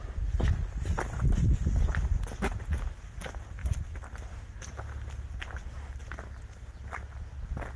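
Footsteps of a person walking on a road, short steps about two a second, thinning out in the second half, over a low rumble.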